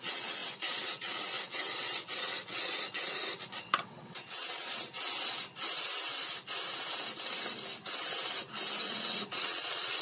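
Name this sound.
wood scraping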